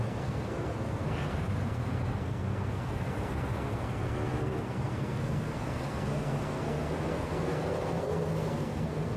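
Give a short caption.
Engines of several Ferrari sports cars driving past at low speed one after another, a steady low engine note whose pitch rises and falls a little as they pull away.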